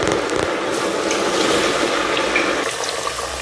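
Potato sticks sizzling and bubbling in hot oil in a deep-frying pot as they go in, a steady frying hiss with a few sharp clicks about half a second to half a second in.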